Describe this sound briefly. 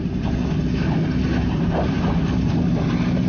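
Off-road SUV engines working up a steep, rocky dirt trail, their steady hum growing louder as they approach.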